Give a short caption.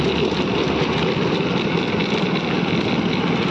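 Bullock cart rolling along a paved road: its wooden spoked wheels grinding and rattling on the asphalt in a loud, steady rumble.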